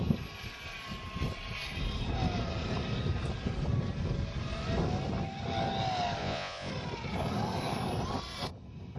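Electric motor and propeller of a small E-starter R/C plane whining overhead, its pitch gliding up and down as it flies, over heavy wind buffeting on the microphone. The whine cuts off suddenly near the end.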